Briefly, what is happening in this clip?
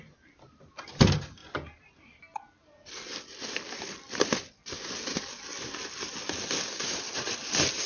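Clear plastic bag wrapped around a small box fan crinkling and rustling as it is handled.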